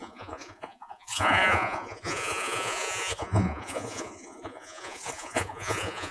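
Close-up wet eating sounds: lip smacks and chewing clicks from a mouthful eaten by hand. About one and a half seconds in comes a loud hum that falls in pitch, followed by a second of breathy noise, and a shorter falling hum comes about three and a half seconds in.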